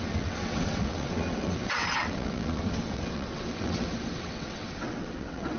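A CNC fiber laser tube cutting machine (CH-LT-6022, 3000 W) running: steady mechanical drive noise, with one short, loud burst of noise about one and a half seconds in and a few faint ticks after it.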